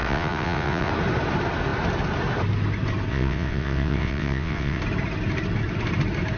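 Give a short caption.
Engine and road noise heard from inside a moving vehicle's cabin, a steady rumble with a low engine hum.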